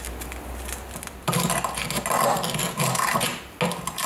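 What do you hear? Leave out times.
Soft rubbing of gloved hands turning a rust-caked steel bayonet.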